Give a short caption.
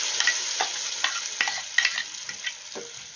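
Wet ground chutney sizzling as it hits hot ghee tempering in a steel pan.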